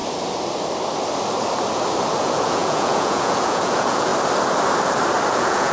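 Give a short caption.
Ocean surf breaking on the shore.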